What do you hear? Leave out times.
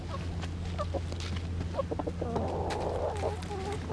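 Several chickens clucking close by in short repeated calls, with scattered sharp taps.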